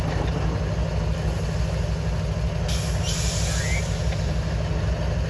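CSX diesel-electric freight locomotive running close by, its engine giving a loud, steady, deep throb.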